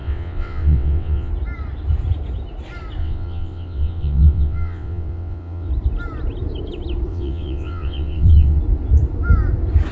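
A bird calls over and over, one short call every second or two, and a quick run of higher chirps comes in the middle. Under it runs a low, gusty rumble that swells loudest near the end.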